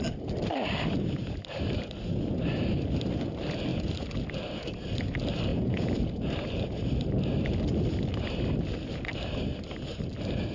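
Mountain bike ridden fast over a dirt singletrack: tyres rolling on the dirt and the bike rattling and knocking over bumps, with wind rumbling on the microphone.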